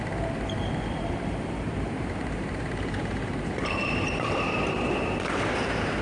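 Badminton rackets striking a shuttlecock in a doubles rally: three sharp hits, about three and a half, four and five seconds in, with a high steady squeal between the first and the last.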